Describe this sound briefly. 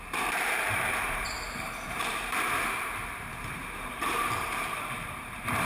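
Squash rally: racket strikes and the ball smacking the walls of the court, each hit ringing out in the enclosed court.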